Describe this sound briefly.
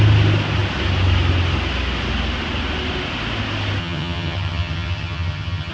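Twin Suzuki 300 V6 four-stroke outboards running at speed under a steady rush of wind and water.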